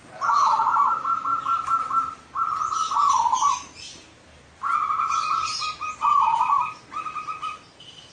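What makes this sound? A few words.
dove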